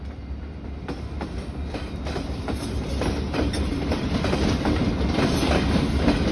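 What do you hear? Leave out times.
Diesel freight train passing close by.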